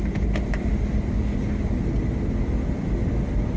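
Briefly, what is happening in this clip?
Car driving, heard from inside the cabin: a steady low rumble of engine and tyres on the road.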